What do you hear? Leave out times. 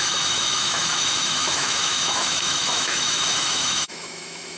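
Gas hob burner hissing steadily under a saucepan of cream, with a few faint ticks.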